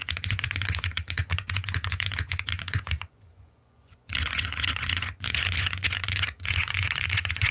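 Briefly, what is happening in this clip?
Continuous typing on a mechanical keyboard fitted with stock BSUN RAW linear switches (long-pole, polycarbonate top housing, nylon bottom housing, UHMWPE stem, 60 g spring).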